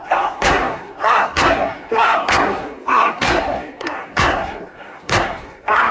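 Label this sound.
chest beating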